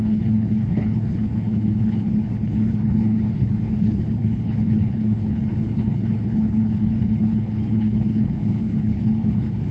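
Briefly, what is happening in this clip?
Steady drone inside the cabin of a Boeing 777-300ER on the ground, its GE90-115B engines at idle: a low hum holding one pitch over an even rush of air.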